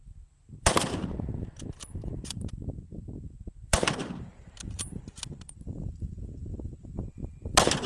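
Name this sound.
rifle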